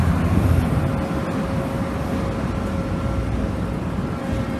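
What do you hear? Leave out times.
Machinery of a moored bulk carrier unloading with a clamshell grab crane: a steady mechanical drone with a held whine over a low rumble.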